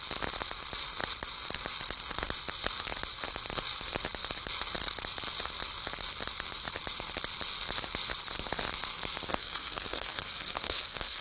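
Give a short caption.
Shielded metal arc (stick) welding with a 1/8-inch 7018 electrode at about 125 amps: the arc crackles steadily while the hot pass is laid over the 6010 root of a beveled plate joint.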